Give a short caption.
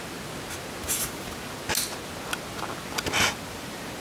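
Camera handling noise: scattered clicks and short scratching sounds.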